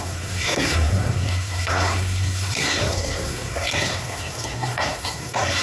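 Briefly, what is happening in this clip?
Ladle stirring a large pan of arroz caldo, the rice and broth sloshing.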